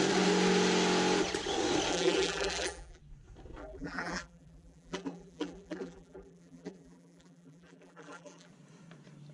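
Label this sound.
cordless drill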